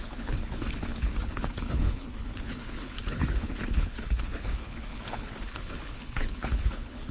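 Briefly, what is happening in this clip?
Mountain bike riding down a dirt trail: tyres rolling over dirt and rock, with the bike's frame and chain rattling in many short clicks and knocks, under a heavy rumble of wind on the microphone.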